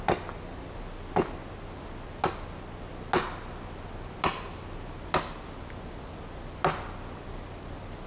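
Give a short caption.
Axe chopping into a wooden log as it is hewn into a beam.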